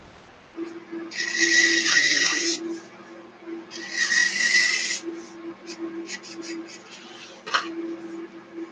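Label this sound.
marker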